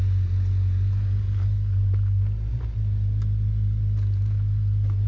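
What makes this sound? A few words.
motorcycle engine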